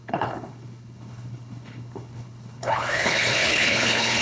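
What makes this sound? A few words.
hand mixer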